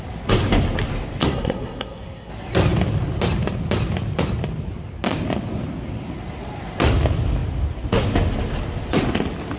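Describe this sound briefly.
Aerial fireworks display: shells bursting in an uneven run of sharp bangs, often several close together, over a continuous low rumble.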